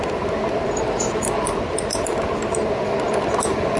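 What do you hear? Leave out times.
2018 RadMini e-bike riding along at a steady cruising speed: the rear hub motor hums steadily while the bike and its handlebar mounts give off scattered small clicks and rattles over the pavement.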